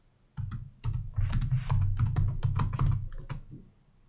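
Typing on a computer keyboard: a quick run of keystrokes, entering a password at a terminal prompt and then the Return key. It starts about half a second in and stops just before the end.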